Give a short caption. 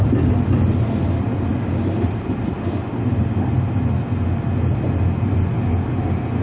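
Interior running noise of a Tobu 500 series Revaty electric train, heard from inside the passenger car: a steady low rumble from the wheels and rails.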